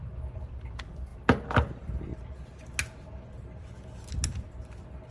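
Handling noise from working on a plastic toy shell and its fur: a few sharp clicks and taps, the loudest two close together about one and a half seconds in, over low rustling.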